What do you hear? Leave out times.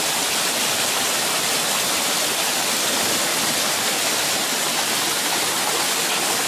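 Heavy hail and rain falling on the yard and house, a dense, steady hiss without a break.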